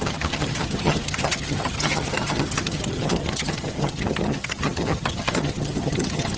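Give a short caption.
Large hail pelting down: a dense, irregular clatter of many sharp hailstone hits.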